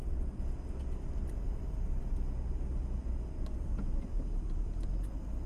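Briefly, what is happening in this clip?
Car driving: a steady low engine and road rumble, its engine note drifting slowly up and down.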